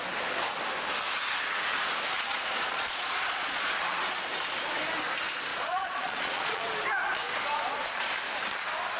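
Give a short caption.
Ice hockey game in an arena: a steady din of shouting voices over skates scraping the ice, with scattered knocks of sticks and puck.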